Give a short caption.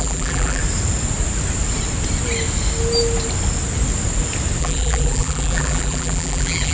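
Insect chorus, a steady high even drone.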